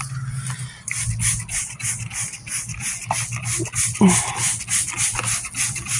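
Plastic trigger spray bottle pumped rapidly, a short hiss of spray with each squeeze, about three a second.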